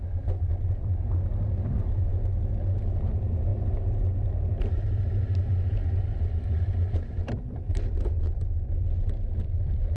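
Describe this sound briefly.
Steady low rumble of wind and road vibration picked up by a handlebar-mounted camera on a bicycle rolling along a paved path, with a few sharp clicks and knocks from bumps.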